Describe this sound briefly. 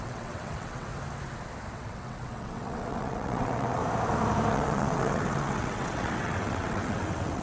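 Road traffic: vehicles passing one after another, each a rise and fall of tyre and engine noise.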